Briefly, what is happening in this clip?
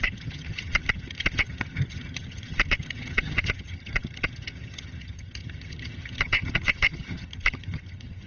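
A snowboard riding down a steep powder slope, heard from a camera on the rider.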